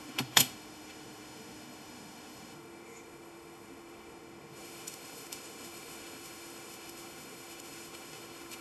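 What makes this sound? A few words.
simmering sauce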